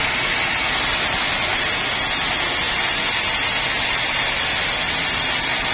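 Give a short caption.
Band sawmill blade cutting through a large red meranti log: a steady, loud hiss-and-whine of the band saw in the wood, with the machine running underneath.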